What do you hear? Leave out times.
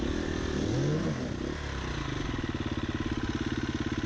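Husqvarna FE 250 single-cylinder four-stroke enduro engine idling, with repeated throttle blips whose pitch rises and falls about a dozen times.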